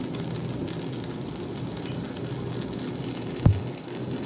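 Electric arc welding: the arc crackling and sizzling steadily, with one sharp knock about three and a half seconds in.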